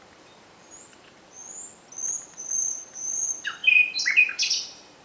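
Common nightingale singing: after a short pause, a phrase of several high, thin whistled notes, then a louder rapid burst of lower, sharper notes about three seconds in.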